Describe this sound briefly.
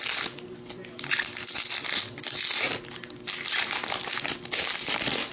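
Foil trading card packs being torn open and crinkled in the hands, in irregular bursts of crinkling that run on through the whole stretch.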